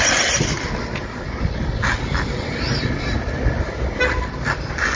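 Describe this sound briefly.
Losi ProMoto-MX electric RC motorcycle running on asphalt, its motor whining and gliding up and down in pitch with the throttle.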